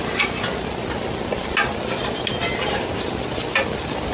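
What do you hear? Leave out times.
A few faint, irregular metallic clicks and taps of an F-clamp being positioned against a disc brake caliper, over near silence.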